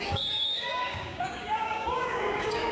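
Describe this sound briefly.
Basketball game in a gymnasium: a ball bouncing on the hardwood court amid shouting from players and spectators, echoing in the large hall.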